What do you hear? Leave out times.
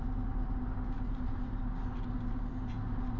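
Steady engine hum and road noise inside a moving bus, with a few faint clicks or rattles.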